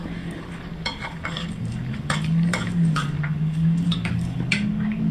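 Metal spoon clinking and scraping against a plate of buckwheat: a scattering of light, irregular clicks over a low steady hum.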